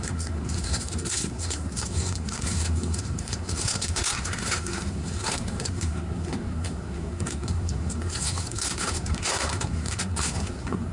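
Foil wrappers of 2014 Prizm football card packs being torn open and crumpled by hand, with irregular crinkles and rips that are loudest around four and nine seconds in.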